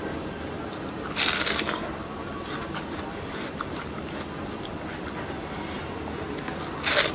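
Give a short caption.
Crunchy bites into a fresh watermelon slice.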